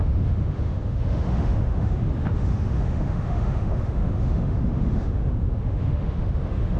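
Steady, loud wind rumble on the camera microphone of a skier descending through deep powder, with the skis swishing through the snow on the turns.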